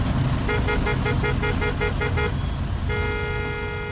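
A car horn tooted in a quick run of about nine short beeps, roughly five a second, then held in a long blast, a brief break and another long blast, over a steady low rumble. The sound fades out near the end.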